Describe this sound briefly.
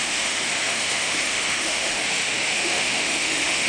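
Steady rush of falling water: small cascades pouring over stepped rocks and a wooden water wheel and splashing into a shallow pool.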